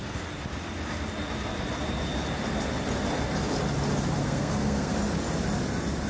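PCC streetcar running on rails, its rumble growing louder over the first few seconds as it draws near, then holding steady.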